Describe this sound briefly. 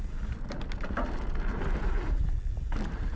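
Mountain bike descending a dirt trail at speed: a loud, steady rush of wind buffeting the microphone over tyre noise and the bike rattling and knocking over bumps, easing briefly a few times.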